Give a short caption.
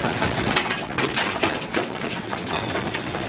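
Kue-Ken jaw crusher running and breaking rock: a steady mechanical din with a rapid, continuous clatter of rock cracking and rattling in the jaws.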